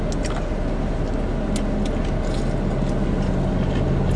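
Steady low hum of a car idling, heard from inside the cabin, with a few faint small clicks.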